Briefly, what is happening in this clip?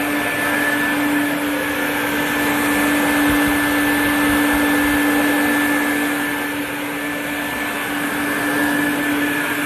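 Quantum X upright water-filtration vacuum cleaner running on carpet with its floor nozzle engaged. It gives a steady motor whine, a little louder and softer in turn as it is pushed over the carpet.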